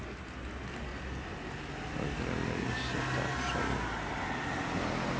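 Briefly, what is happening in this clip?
A large engine running steadily, its pitch slowly rising and falling, with voices underneath.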